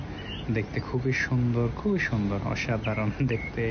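A steady high-pitched insect drone, typical of crickets, runs under people's voices talking indistinctly.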